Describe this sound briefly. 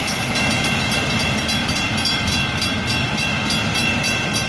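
Heavy dump trucks drive over the railroad crossing on wet pavement.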